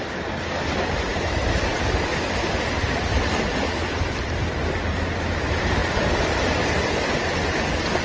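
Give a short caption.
Small waves washing onto a pebble and sand shore: a steady rushing noise with a low rumble underneath.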